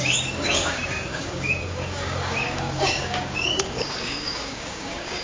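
Repeated short, high chirps from small animals, several a second, over a low hum that fades out about two-thirds of the way through. A thin, steady high tone comes in near the end.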